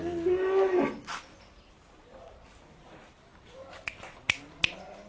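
A single moo from cattle, about a second long, rising and then falling in pitch. Three sharp clicks follow a few seconds later.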